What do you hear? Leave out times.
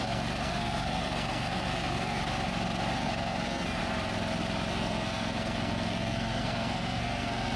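Small engine of a Max six-wheel amphibious ATV running steadily as the vehicle drives through pond water, its wheels churning a wake.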